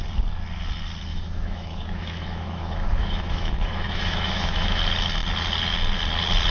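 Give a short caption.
Fendt 920 Vario TMS tractor's MAN six-cylinder diesel working hard under load, pulling a disc harrow through the soil.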